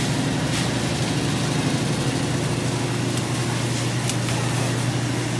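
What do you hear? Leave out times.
Steady low mechanical hum from the refrigerated meat display cases, with a few faint clicks.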